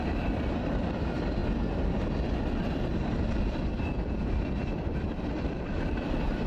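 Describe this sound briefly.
A long mixed freight train of covered hoppers, tank cars and boxcars rolling past, the steel wheels on the rails making a steady, unbroken rumble and clatter.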